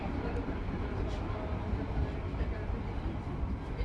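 Steady rumble of a passenger train carriage in motion, heard from inside, with voices faintly in the background.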